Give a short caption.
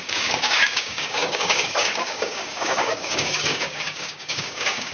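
Cardboard shipping box and styrofoam packing being handled and moved about: scraping and crushing, with repeated knocks.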